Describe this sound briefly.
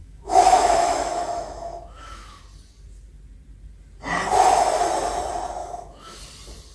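A man breathing hard with effort.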